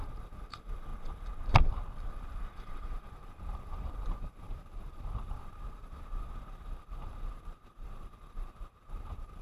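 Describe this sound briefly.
Wind rumbling on the microphone, gusting unevenly.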